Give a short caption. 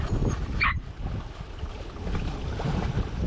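Wind buffeting the microphone in a steady low rumble, over water around the boat.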